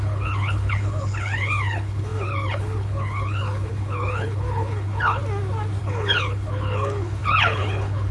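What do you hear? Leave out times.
Newborn Labrador Retriever puppies squeaking and whimpering almost without pause: many short, high cries that rise and fall in pitch.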